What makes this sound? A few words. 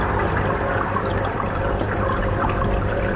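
background noise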